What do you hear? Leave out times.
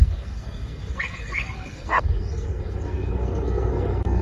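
Outdoor garden ambience with faint scattered bird chirps.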